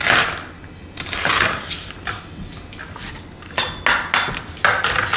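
Chef's knife dicing a red onion on a wooden chopping board: a few separate cuts striking the board, then a quicker run of chops in the last two seconds.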